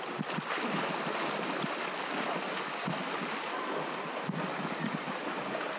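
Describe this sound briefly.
Fast river water rushing steadily over a pebbly bed, with a few short, sharp splashes from wading through the current.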